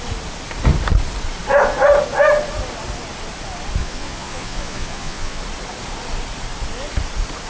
Backyard animals next to a mountain cabin aside a river